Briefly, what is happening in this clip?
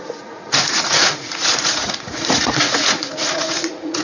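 Hands rolling and patting a piece of bread dough into a loaf shape on a floured sheet: soft irregular rustling and pressing, with a couple of sharp knocks.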